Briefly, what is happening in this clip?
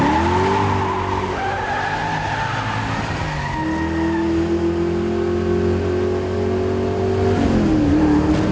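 A V8 muscle car engine revving hard at speed.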